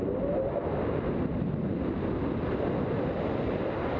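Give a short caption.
Wind rushing over an action camera's microphone during a tandem paraglider flight.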